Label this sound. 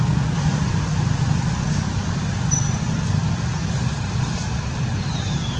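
rumble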